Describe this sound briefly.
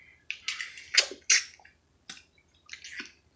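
Close-up wet chewing and sucking as ripe mango flesh is bitten and sucked off the skin and seed, in short irregular bursts.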